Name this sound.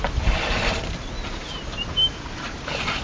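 bird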